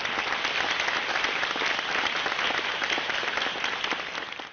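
Audience applauding: loud, dense clapping that cuts off suddenly near the end.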